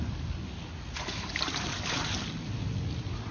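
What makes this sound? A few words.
water splashing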